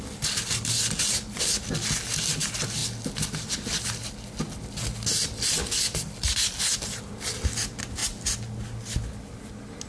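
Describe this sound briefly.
A Victorinox Tinker Swiss Army knife being cleaned by hand.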